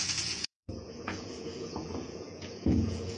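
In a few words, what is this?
frying food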